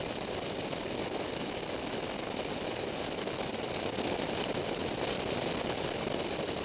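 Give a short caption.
Triumph Tiger motorcycle cruising at a steady road speed: its engine running under a constant rush of wind and road noise, with no change in pace.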